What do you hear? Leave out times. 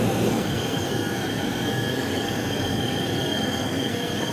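Jet engines of a B-52H Stratofortress, eight Pratt & Whitney TF33 turbofans, heard from inside the cockpit.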